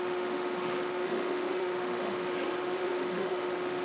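Steady machinery hum: one constant mid-pitched tone with fainter steady overtones over an even hiss, unchanging throughout.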